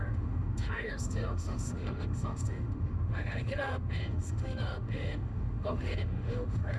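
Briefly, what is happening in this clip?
Talking inside a moving car's cabin, over the steady low rumble of road and engine noise.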